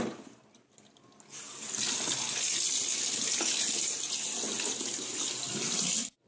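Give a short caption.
Kitchen tap water running and splashing onto a whole raw chicken in a plastic basin in a stainless steel sink as it is rinsed by hand.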